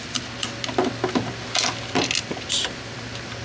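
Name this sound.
plastic parts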